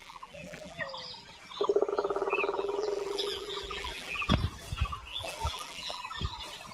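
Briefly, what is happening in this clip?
Otter calling.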